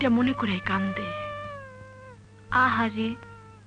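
A woman's voice in short bursts, with one long, high-pitched call held for over a second and gliding slowly down between them.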